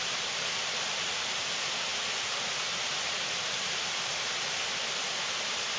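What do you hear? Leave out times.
Heavy thunderstorm rain pouring steadily onto stone steps, flagstones and plants, a loud even hiss.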